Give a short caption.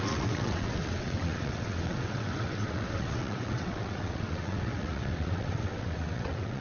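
City street traffic, with motor vehicle engines running steadily.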